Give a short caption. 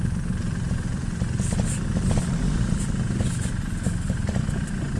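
Trials motorcycle engine running off-road.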